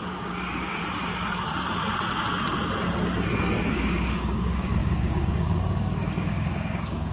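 A motor vehicle passing on a nearby road, its low rumble swelling to a peak about four and a half to five and a half seconds in and fading at the end. A short, high, steady tone repeats every two to three seconds over it.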